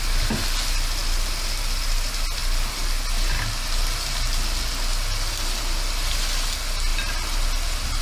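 Onions and peppers frying in olive oil in a pan: a steady sizzle as handfuls of wild greens are laid in on top.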